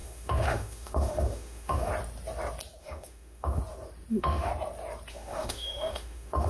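Wooden spatula stirring thick yogurt-laced stew in a nonstick karahi, with irregular scrapes and knocks against the pan.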